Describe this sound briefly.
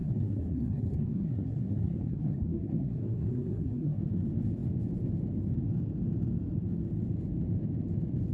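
Jet airliner cabin noise in flight: a steady, loud low rumble of engines and airflow heard from a window seat.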